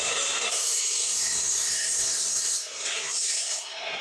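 Electric miter saw whining up to speed and cutting through a wooden 2x4 board. Its pitch drops about three seconds in as the cut finishes.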